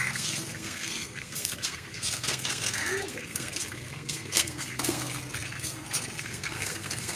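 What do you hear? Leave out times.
Scattered clicks and rustles of a plastic bag, paper and fried fish being handled by hand, over faint voices and a low steady hum.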